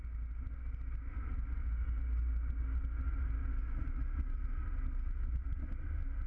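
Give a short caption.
Valtra N101 tractor's engine running under load, heard from inside the cab.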